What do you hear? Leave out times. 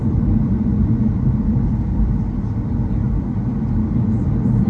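Steady low drone inside a Boeing 737 airliner's cabin on the ground, its jet engines running at idle, with a hum of several low tones that holds even throughout.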